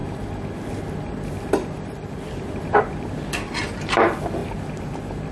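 About five light clicks and taps of small hard items being handled on a tabletop: gel polish bottles and nail tools picked up and set down. The loudest tap comes about four seconds in.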